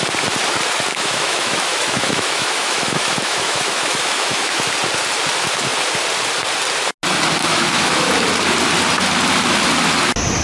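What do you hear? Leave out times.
Steady rain hiss falling on forest foliage, with scattered drips and small ticks.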